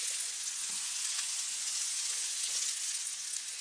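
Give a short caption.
Butter sizzling in a frying pan over a charcoal grill: a steady, crackly hiss.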